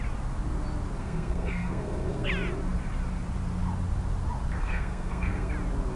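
Animal calls, bird-like: short chirps that fall in pitch, scattered every second or so, with a few longer mewing calls, over a steady low hum.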